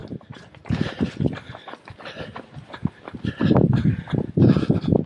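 Several runners' footfalls on pavement in a quick, irregular patter, recorded on a smartphone carried by someone running with them, with handling and rumbling noise on the microphone that is heavier towards the middle.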